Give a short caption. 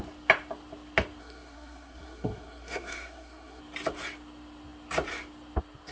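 Kitchen knife dicing a tomato on a wooden cutting board.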